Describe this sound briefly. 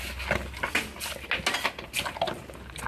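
A pitbull eating dry kibble from a plastic bowl: irregular crunching and clicks of kibble against the bowl.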